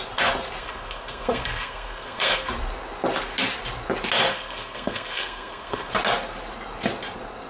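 The hanging hardware of a swinging heavy boxing bag clinking and knocking as it sways: a sharp clink about every two seconds with fainter ones in between.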